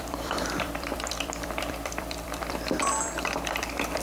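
Fugu (pufferfish) karaage deep-frying in hot oil in a small tabletop fryer: a steady sizzle thick with small crackles and pops. A brief high tone sounds about three seconds in.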